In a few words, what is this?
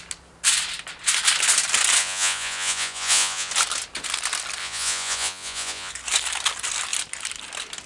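aluminium foil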